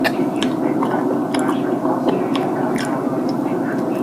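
A person chewing food close to the microphone: scattered wet clicks and smacks of the mouth, over a steady low background hum.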